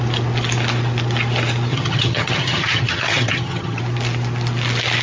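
Packaging crinkling and rustling in short spells as a small advent calendar gift is unwrapped by hand, over a steady low hum.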